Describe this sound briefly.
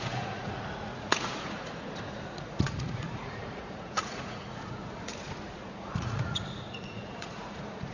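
Badminton rally.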